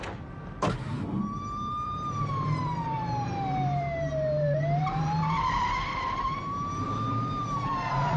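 Police car siren wailing slowly: a single tone that falls for a few seconds, climbs back, then falls again, over a car engine running. It is preceded about half a second in by a sharp bang like a car door slamming.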